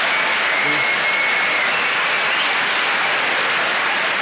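Large theatre audience applauding steadily in response to a punchline.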